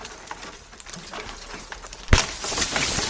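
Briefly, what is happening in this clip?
Twigs cracking and leaves rustling as a man climbs about in a tree.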